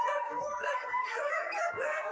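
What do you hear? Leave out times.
Many kennelled shelter dogs barking at once in a continuous, overlapping din.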